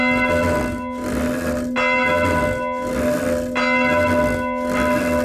Rue de l'Église, Manou, France - Manou - Église St-Pierre de Manou
Manou (Eure-et-Loir)
Église St-Pierre de Manou
La volée manuelle
Centre-Val de Loire, France métropolitaine, France, 14 November